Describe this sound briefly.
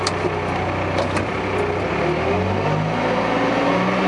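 Case 580 backhoe's diesel engine running, heard from the cab.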